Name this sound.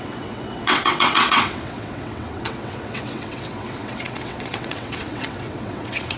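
metal parts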